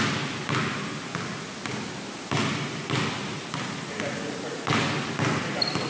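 A basketball being dribbled on a hardwood gym floor: sharp bounces with an echoing tail, about two a second at an uneven pace. A short high squeak near the end.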